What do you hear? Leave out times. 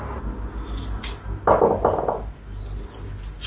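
Peeled garlic cloves being cut with a kitchen knife over a wooden mortar: three short crisp cuts, with lighter clicks and taps as the pieces drop into the wood.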